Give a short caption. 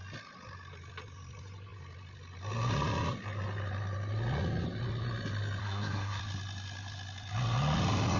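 JCB 3DX backhoe loader's diesel engine working under load, its revs surging up and dropping back several times as the front loader bucket pushes and lifts soil, with a few sharp clanks.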